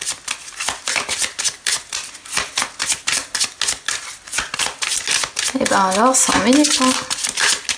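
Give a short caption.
A deck of fortune-telling cards shuffled by hand, in runs of rapid card-on-card flicks broken by short pauses.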